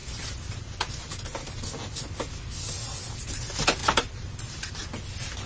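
A strip of scored cardstock paper being folded and creased by hand along its score lines: light, scattered paper crinkles and taps, with a short louder cluster about three and a half seconds in.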